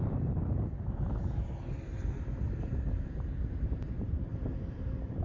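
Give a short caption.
Gusty wind buffeting the microphone in a loud, uneven rumble, over the steady noise of traffic.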